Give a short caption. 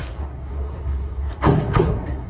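A long-handled swiftlet-nest scraper with a net bag knocking and scraping against wooden nesting planks as nests are pried off. There are about nine irregular knocks.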